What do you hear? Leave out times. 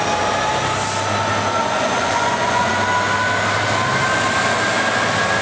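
Class 66 diesel-electric freight locomotive passing close by at low speed. Its EMD two-stroke diesel engine runs with a steady low drone under a whine that rises steadily in pitch as the locomotive gathers speed.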